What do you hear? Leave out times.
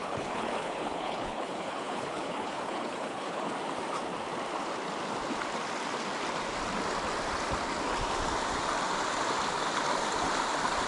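Shallow, clear stream running steadily over rocks and a small riffle.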